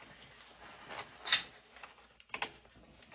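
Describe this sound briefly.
Scattered metallic clicks and knocks of hand tools and parts being handled on an oil burner's nozzle assembly.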